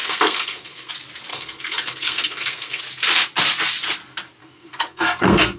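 Rustling and clattering from objects being handled, then a single heavy thump a little before five and a half seconds in, as something is dropped off and set down in the room.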